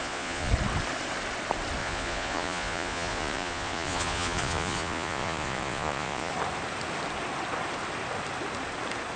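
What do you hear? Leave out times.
Shallow creek rushing and splashing steadily over rocks.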